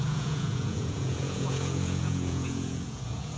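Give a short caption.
A motor vehicle's engine running close by.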